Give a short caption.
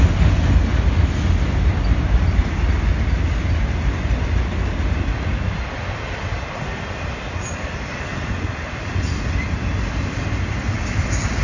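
CSX freight train of enclosed autorack cars rolling past close by: a steady, loud rumble of steel wheels on the rails.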